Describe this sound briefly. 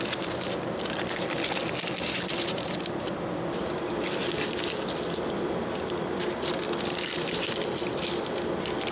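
Aluminium foil crinkling and crunching as it is crumpled and pressed by hand over electrical feedthrough connectors, in irregular crackles throughout, over a faint steady hum.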